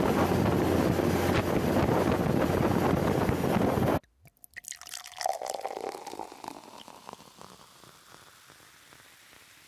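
Wind buffeting the microphone over the rush of water from a wooden runabout under way, cutting off abruptly about three and a half seconds in. Then quieter dripping and splashing water that fades away.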